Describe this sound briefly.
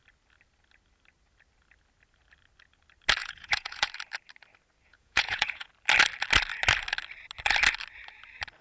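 Pike striking and thrashing on a perch lure, heard through an underwater camera on the line: irregular bursts of sharp knocks and crackling as the fish shakes the lure and the line jerks. There are three main bouts.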